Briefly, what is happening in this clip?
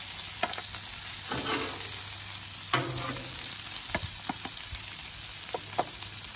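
Sausage links and ground breakfast sausage sizzling in grease on a Blackstone 28-inch steel griddle. A metal spatula scrapes and clicks against the griddle top now and then.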